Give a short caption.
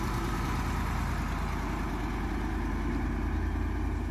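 Caterpillar 3208 V8 diesel engine of a Ford 8000 truck idling steadily.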